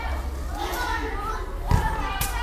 Court-St.-Étienne, Belgique - La cour de récréation
Children playing in a school. It's the "college St-Etienne" and they are playing something like football.